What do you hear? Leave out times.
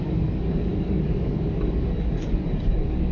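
Cabin noise of an Airbus A320 taxiing: its CFM56-5B engines running at taxi power with a steady low rumble from the wheels rolling over the runway, and a few faint clicks.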